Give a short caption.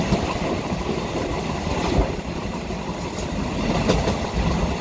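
Steady low rumble of a moving vehicle heard from inside it, with a few faint knocks.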